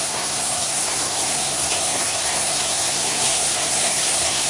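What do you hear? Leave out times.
Handheld shower head spraying water into a whirlpool bathtub as the bath fills: a steady rush of running water.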